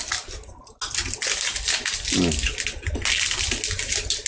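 Plastic wrapper of a Wispa chocolate bar crinkling and tearing as it is unwrapped by hand, a dense run of fine crackles.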